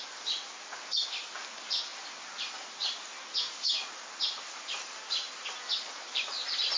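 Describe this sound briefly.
Birds chirping.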